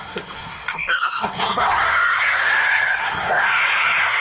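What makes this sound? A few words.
person screaming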